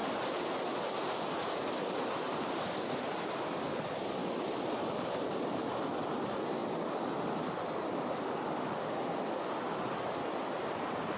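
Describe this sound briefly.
Ocean surf breaking and washing up on a beach: a steady rushing wash that swells and eases, with wind buffeting the microphone.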